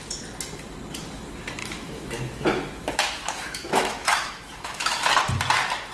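Hard plastic parts and wire leads of an electricity kit clattering and rattling as they are packed into the kit's plastic box, in irregular clicks that grow busier about halfway through.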